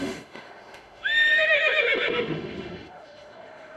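A horse whinnying: a long, high, wavering call about a second in that falls away and fades, after the tail of an earlier whinny dies out at the start.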